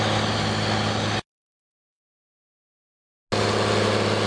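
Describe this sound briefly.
Case IH Steiger 500 tractor's diesel engine working under steady load as it pulls a Tiger-Mate field cultivator through the soil, a steady drone that grows louder as the tractor approaches.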